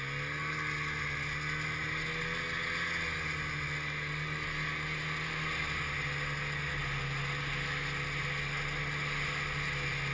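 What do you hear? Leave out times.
Snowmobile engine revving up and easing off several times as the throttle is worked.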